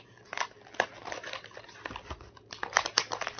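Clear plastic packaging crinkling and crackling as it is handled and cut open with scissors, in irregular bursts that grow denser and louder in the last second or so.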